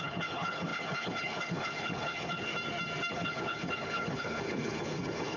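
A long, held horn tone over the general noise of a crowd at an ice rink.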